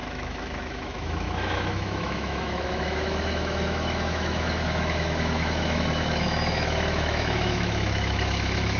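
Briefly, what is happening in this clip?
Isuzu diesel engine of a 3-ton forklift running at low revs.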